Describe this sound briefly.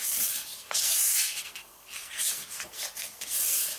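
Pages of a paperback photobook being turned one after another and smoothed flat by hand.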